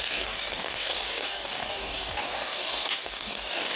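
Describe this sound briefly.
Pieces of sausage sizzling in hot oil in a wok, a steady frying hiss full of small crackles and pops.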